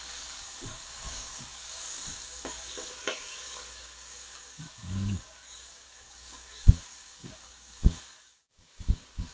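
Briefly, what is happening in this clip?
Onion, tomato and whole spices sizzling in hot oil in a pot while being stirred.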